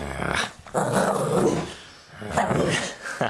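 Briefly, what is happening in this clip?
Shih Tzu puppy growling in play, in about five rough bursts with short pauses between them.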